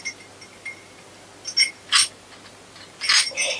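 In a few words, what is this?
metal parts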